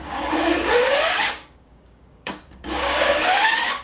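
A flat file drawn along the tops of a back saw's teeth, jointing the tooth line level: two long rasping strokes of about a second and a half each, the pitch rising through each stroke, with a light knock in the gap between them.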